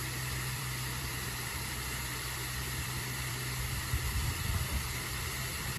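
Steady vehicle running noise: a low rumble under an even hiss, cut off abruptly near the end.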